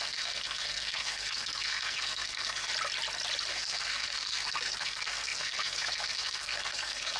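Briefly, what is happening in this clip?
Water trickling steadily down a small rock-cascade garden fountain.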